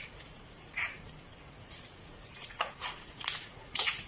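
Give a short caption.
Slime being squeezed and kneaded by hand, making small irregular sticky pops and clicks.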